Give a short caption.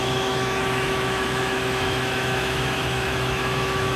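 Isuzu water tanker truck's engine and pump running steadily while its roof-mounted water cannon sprays a jet: a constant hiss over a steady mechanical hum.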